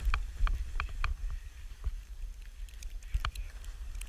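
Wind buffeting a skier's body-worn camera microphone during a downhill run: a steady low rumble under the hiss of skis on snow, with irregular sharp clicks and knocks, most frequent in the first second and a half.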